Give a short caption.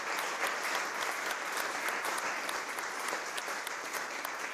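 Audience applauding.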